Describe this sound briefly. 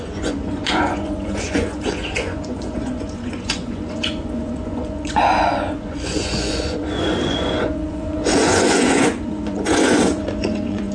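Close-miked eating of spicy rice noodle soup: soft wet chewing and small mouth clicks.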